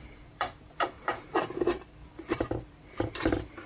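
Irregular small clicks and taps as the lamp head's housing and cover are handled and opened, about a dozen over a few seconds, with a faint steady hum beneath.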